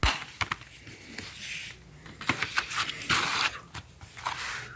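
Plastic Blu-ray case and its cardboard slipcover being handled: one sharp click just after the start, then a few light clicks and short spells of soft scraping and rustling.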